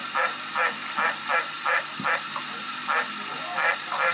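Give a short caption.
Green tree frog calling.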